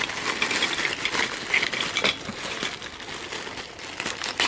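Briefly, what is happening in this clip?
Unpacking a cardboard box stuffed with crumpled newspaper and bubble wrap: a long stretch of rustling and crinkling, with a few separate sharp clacks before and after as hard plastic toy parts are picked out and handled.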